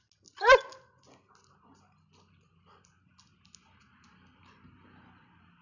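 A German Shepherd barks once about half a second in, a single short, loud bark; after it there is only faint low background noise.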